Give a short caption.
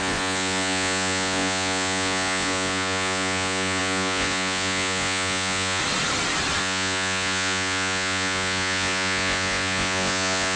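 Rail edge deburring machine running: a spinning brush wheel chamfering the edges of a steel linear guide rail makes a steady hiss that stays at one level throughout.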